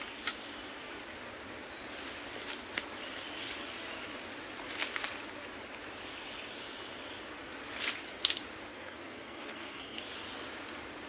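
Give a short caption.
A steady, high-pitched drone of insects keeps going throughout.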